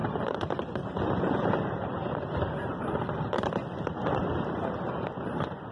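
Fireworks display: many aerial shells bursting together in a steady, dense barrage, with sharper bangs standing out every second or so.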